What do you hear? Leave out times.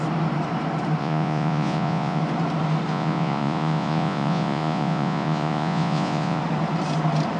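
Steady airliner cabin noise in flight: the even rush of engines and airflow through the fuselage, with a strong low hum that does not change.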